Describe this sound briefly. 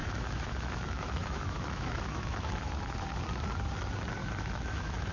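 Steady rain falling on wet pavement, with scattered drop taps over a low rumble. A faint tone slowly rises and falls in the background.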